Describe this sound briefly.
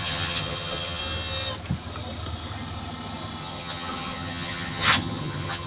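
Electric motor of a Fadiel powered swivel seat base running steadily as it turns a car's front seat toward the door.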